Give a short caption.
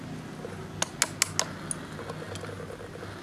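Steel pincer pliers clicking as they grip and cut the lead lugs of lead-acid battery plates.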